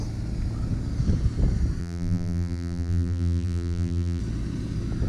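Wind buffeting an action camera's microphone: a low, uneven rumble that rises and falls in gusts.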